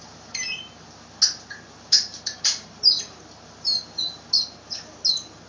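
African grey parrot giving a run of about a dozen short, high chirps and whistles, a few sharp and clicky, several falling in pitch.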